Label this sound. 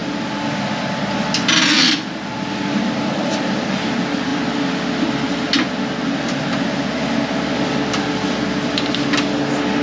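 metal handling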